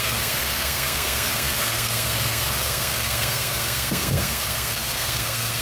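Chopped chicken sizzling in a wok, a steady frying hiss over a low steady hum, with two short knocks about four seconds in.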